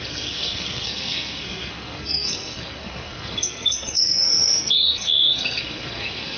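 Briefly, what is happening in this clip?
Small songbirds chirping and calling in scattered high-pitched bursts over a steady outdoor background hiss.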